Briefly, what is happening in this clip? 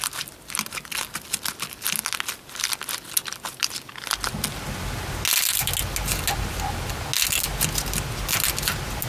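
Slime and squishy toys worked by hand: scattered soft crackling and tearing sounds.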